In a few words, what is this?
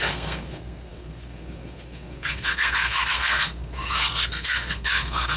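hand rubbing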